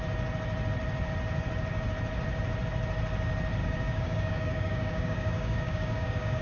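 Camera helicopter's turbine engine and rotor running steadily: a constant whine over a rough low rumble.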